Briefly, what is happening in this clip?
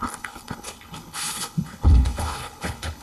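Engine parts and tools being handled during piston fitting: scattered sharp clicks and knocks.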